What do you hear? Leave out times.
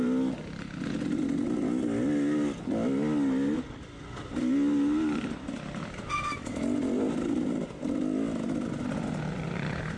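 Off-road dirt bike engine revving and easing off over and over.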